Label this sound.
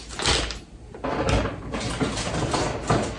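packaging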